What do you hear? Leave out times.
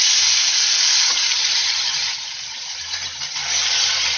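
A few faint clicks.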